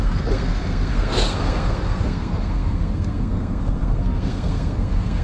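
Steady low rumble of wind on the microphone, with a brief hiss about a second in.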